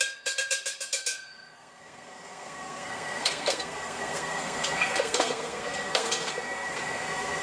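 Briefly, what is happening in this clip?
Electric welding arc crackling and sizzling steadily while a bead is run on a steel tank.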